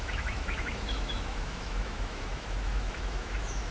Vilkaviskis, Lithuania, lake
soundscape at the lake